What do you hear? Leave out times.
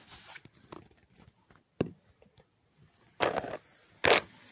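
Handling noise of a phone rubbing against clothing: fabric rustling and scraping on the microphone.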